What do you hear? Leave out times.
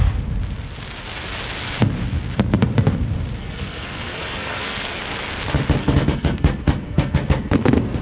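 Aerial fireworks display: shells bursting one after another in sharp bangs and deep booms.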